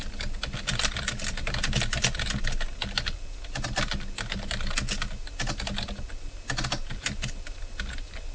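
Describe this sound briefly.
Continuous typing on a computer keyboard: a fast, uneven patter of key clicks at around 45 words a minute, over a steady low hum.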